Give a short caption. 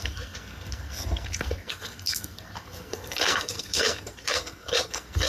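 Close-miked eating sounds: a person chewing a mouthful of spicy webfoot octopus rice, with a wooden spoon and chopsticks scraping and clinking in a plastic takeout bowl.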